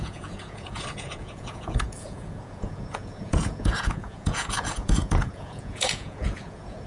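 Pen stylus writing on a tablet: a soft scratching and rubbing broken by a string of sharp taps as the strokes are made.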